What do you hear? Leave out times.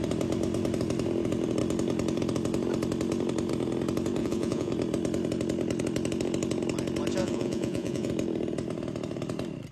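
Ryobi top-handle chainsaw's small two-stroke petrol engine being test-run.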